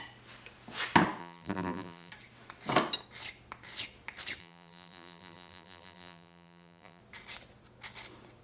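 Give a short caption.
A small carving knife shaving a wooden spoon.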